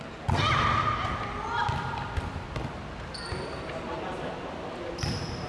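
Volleyball play in a large indoor hall, echoing: a loud hit on the ball about half a second in, then players' shouts and a few more knocks of the ball. Two short, high squeaks of sneakers on the court floor come later.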